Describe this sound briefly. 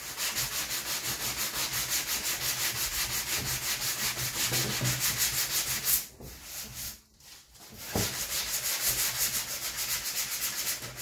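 Hand sanding a repaired plastic motorcycle fairing with sandpaper on a flexible sanding block: steady, quick back-and-forth rubbing strokes.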